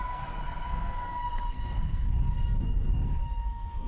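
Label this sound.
RC plane motor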